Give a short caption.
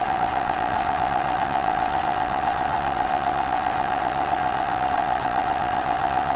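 Tractor diesel engine running steadily with a constant droning tone, while it powers the hydraulics of a high-tip grain hopper raised to unload grain sideways.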